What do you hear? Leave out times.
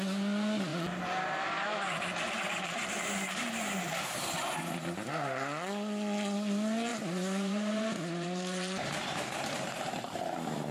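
Rally car engines revving hard as the cars take a bend one after another: the pitch climbs and drops again and again with gear changes and lifts off the throttle.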